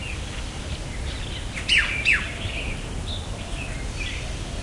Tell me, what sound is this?
Stereo recording in a farm on iPhone SE with Zoom iQ5 and HandyRec. App.
ambience, farm, field-recording, nature